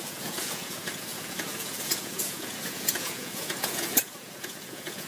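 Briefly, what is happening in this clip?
Small antique hit-and-miss engine and its water-pumping machinery running, a steady mechanical rattle with irregular clicks and ticks.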